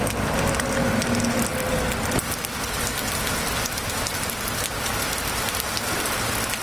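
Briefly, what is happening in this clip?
Steady rain falling on wet stone paving, an even patter throughout.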